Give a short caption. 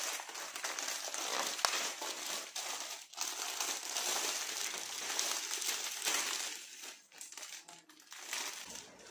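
Plastic courier bag crinkling and rustling as it is cut open with scissors and handled.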